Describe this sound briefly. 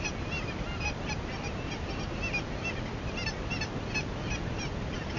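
A flock of geese calling overhead, many short high-pitched yelps and honks overlapping in a continuous chatter.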